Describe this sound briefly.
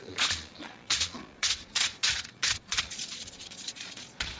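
Shaker bottle of dry rub shaken over raw burger patties.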